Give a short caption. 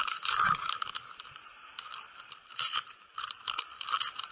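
Underwater camera rig dragging and bumping across a sandy sea bottom, with irregular crunching clicks and scrapes against the housing.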